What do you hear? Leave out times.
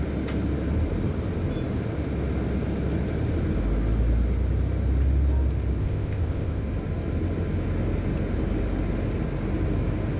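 Cabin noise inside a moving Dan city bus.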